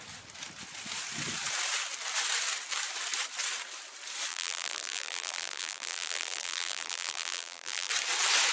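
Dry leafy branches and dead leaves rustling and crackling as they are handled and piled onto a brush shelter, in uneven bursts that grow louder in stretches toward the end.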